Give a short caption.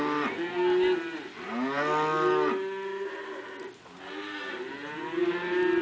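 A herd of cattle mooing and bawling, many calls overlapping almost without a break.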